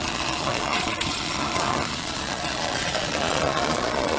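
Oxy-acetylene torch flame running steadily with a strong hiss as a leak on a steam coil pipe is brazed, with a couple of sharp clicks about a second in.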